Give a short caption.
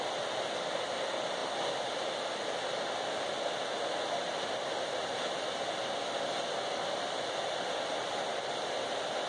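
Oil-fired boiler furnace burning, its oil-gun burner lit: a loud, steady rushing noise that does not change.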